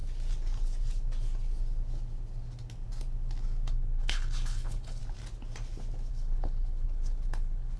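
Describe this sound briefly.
Glossy photo-book pages and a translucent tissue cover sheet being turned by hand, giving a few short paper rustles and crinkles over a steady low hum.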